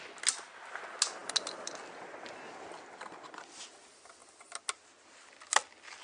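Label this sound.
shotgun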